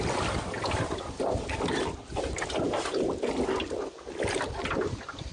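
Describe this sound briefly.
Small aluminium rowboat being rowed: splashes of oars and water against the hull, with wind buffeting the microphone.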